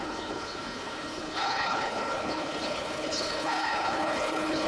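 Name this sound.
church bell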